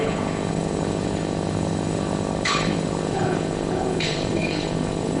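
A metal ladle clinking against a metal cooking pot as food is served at the table: one sharp clink about two and a half seconds in and a lighter clatter about a second and a half later, over a steady hum.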